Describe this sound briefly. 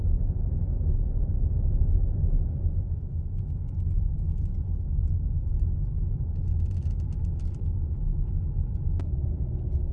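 Steady low road and engine rumble inside a moving SUV's cabin.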